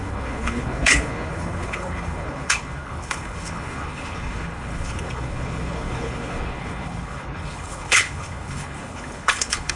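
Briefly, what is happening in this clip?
Plastic snap-fit clips of an ARRIS SB8200 cable modem's case cracking free as the shell is pried apart by hand: a few sharp snaps.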